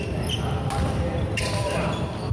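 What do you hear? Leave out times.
Badminton play in a large hall: sharp racket hits on the shuttlecock and players' footsteps on the wooden court, with voices in the background and echo from the hall.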